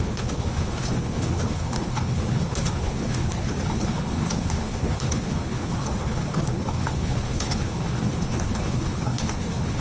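Typing on a computer keyboard: scattered, irregular keystrokes over a steady low hum.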